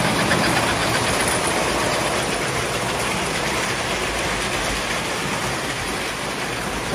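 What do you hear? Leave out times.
Vintage tinplate electric model trains running on their track.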